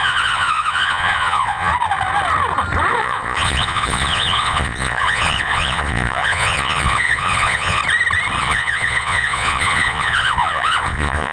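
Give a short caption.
Axial AX10 rock crawler's electric drivetrain, heard from a camera mounted on its chassis: the motor and gears whine continuously, the pitch rising and falling as the throttle changes while it crawls over rock.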